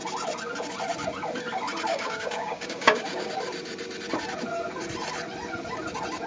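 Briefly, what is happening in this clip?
Aerosol can of undercoating spraying with a steady hiss, broken by a few short pauses, with three sharp clicks along the way.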